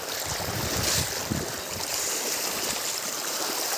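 Penna River floodwater flowing through a flooded village street: a steady rushing wash, with low rumbling in the first second and a half.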